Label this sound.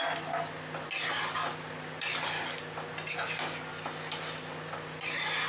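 ladle stirring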